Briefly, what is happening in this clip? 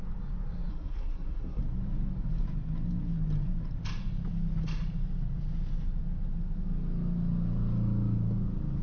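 A car driving, heard from inside the cabin: a steady low engine and road rumble, with a few sharp clicks.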